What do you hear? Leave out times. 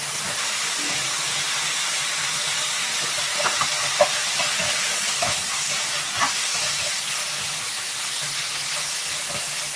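Diced pork and garlic sizzling in oil in a nonstick frying pan, with a wooden spatula tapping and scraping the pan as the meat is stirred.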